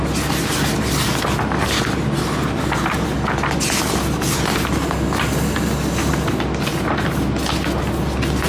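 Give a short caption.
Pages of a thick book being turned and handled: a string of short, irregular paper rustles and soft taps over a steady low hum.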